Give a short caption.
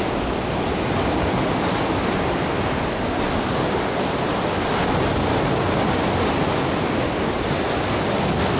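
Sea waves breaking and washing over a shore of rounded cobbles and pebbles.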